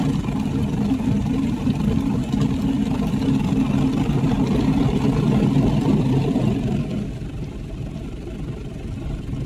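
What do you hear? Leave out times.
Automatic car wash heard from inside the car: a loud, steady rumbling swish of the machine scrubbing the soaped car.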